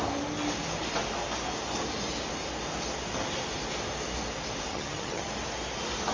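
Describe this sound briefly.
Steady loud background rumble and hiss, with a few light taps of a kitchen knife on a plastic cutting board while shirako is trimmed.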